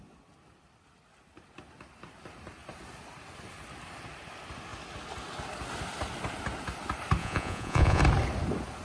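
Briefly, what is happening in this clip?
Fireworks display.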